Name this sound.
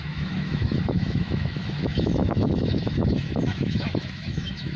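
wind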